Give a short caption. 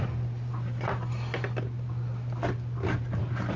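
Scattered clicks and light knocks as a Stihl MS180C chainsaw and its small parts are handled and turned over on a workbench, over a steady low hum.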